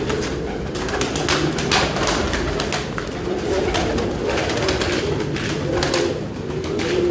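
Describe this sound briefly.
A flock of domestic pigeons cooing, a continuous wavering low warble, with frequent sharp clicks and taps throughout.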